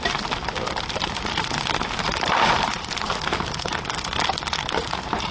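Large wood fire of split logs crackling and popping with dense, irregular snaps, with one louder rushing burst about two and a half seconds in.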